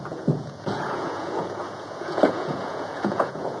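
Soft footsteps and scuffing on a floor: a few light knocks, one of the loudest about two and a half seconds in, over the steady hiss of an old film soundtrack.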